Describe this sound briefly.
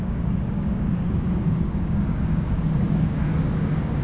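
Aircraft engines running steadily with a low hum under a wash of noise.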